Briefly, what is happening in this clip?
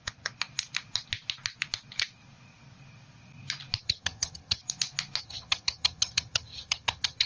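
Plastic building bricks (Lego-compatible knockoff pieces) being clicked and pressed together by hand: a fast run of sharp clicks and snaps, broken by two short pauses.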